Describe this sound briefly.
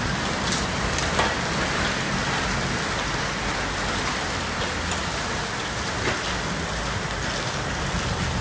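Heavy thunderstorm rain mixed with hail pelting a street and the surfaces around the balcony.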